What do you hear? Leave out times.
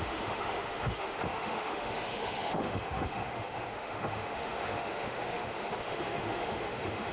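Railway coach running along the track, heard at its open doorway.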